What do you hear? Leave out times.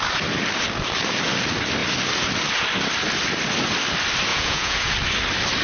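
Cross-country skis sliding and scraping over firm, frost-hardened spring snow: a steady high hiss with scattered small ticks that swells and fades.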